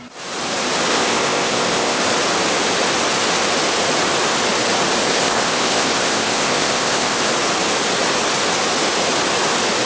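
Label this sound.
waterfall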